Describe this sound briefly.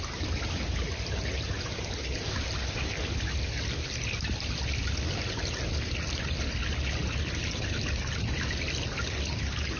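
Rainwater trickling in a small runoff channel through grass, under a steady hiss of light drizzle with scattered small taps.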